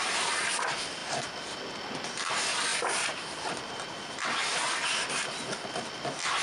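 Pages of a thick book being turned by hand one after another: several faint paper swishes and rustles a second or two apart.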